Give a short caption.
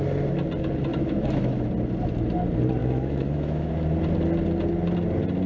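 1937 Riley 12/4 Sprite Special's four-cylinder racing engine under hard acceleration, its pitch climbing in long pulls and dropping sharply at each gear change, several times over.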